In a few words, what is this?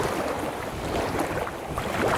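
waves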